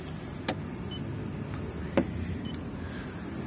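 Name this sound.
paint thickness gauge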